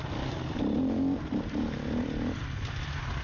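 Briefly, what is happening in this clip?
Dirt bike engine running on a woodland trail.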